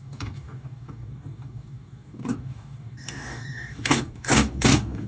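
Three loud knocks in quick succession near the end, from handling at a gas furnace's sheet-metal cabinet. A short beep comes just before them, over a steady low hum.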